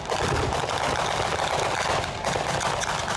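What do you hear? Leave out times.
Ground-fired bolognese-style firework battery going off. It opens with a deep boom and a fading whistle.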